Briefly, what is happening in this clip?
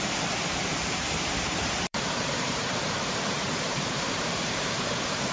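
Water rushing and splashing down stepped rock ledges of a small waterfall on a stream: a loud, steady roar of water.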